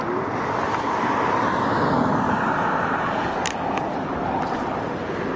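Steady rushing road and wind noise while riding an Apollo Go electric scooter on asphalt, with one brief sharp click about three and a half seconds in.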